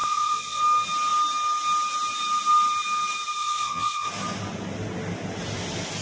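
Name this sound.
steam locomotive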